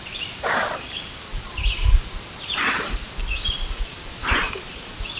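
White-tailed deer breathing and sniffing close to the trail camera: a breathy huff about every two seconds, four in all. Small bird chirps sound faintly between them.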